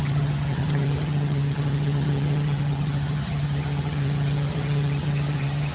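An engine running steadily at constant speed: a low, even hum with a fast pulse and a few steady higher tones.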